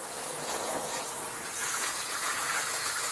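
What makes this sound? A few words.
hose spray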